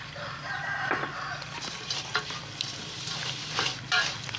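Salt being spooned onto and rubbed by hand into whole raw chickens in a stainless steel bowl: a steady moist rubbing and rustling, with a few sharp clicks at about a half, two, and three and a half seconds in.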